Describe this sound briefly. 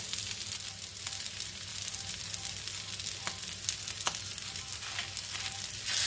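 Kwetiau goreng (flat rice noodles) sizzling as it is stir-fried in a frying pan, with scattered sharp clicks through the steady sizzle.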